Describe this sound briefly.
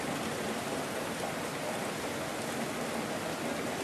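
Steady rainfall: an even, unbroken hiss of rain with no rumble of thunder.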